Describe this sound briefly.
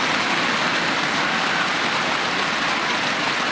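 Large arena crowd applauding steadily, a dense even clatter of many hands.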